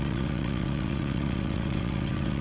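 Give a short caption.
Champion 3400-watt inverter generator running steadily.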